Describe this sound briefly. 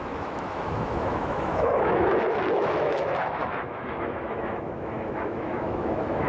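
Mitsubishi F-2 fighter's single F110 turbofan running as the jet manoeuvres, a continuous roar that swells and fades with the aircraft's distance and heading.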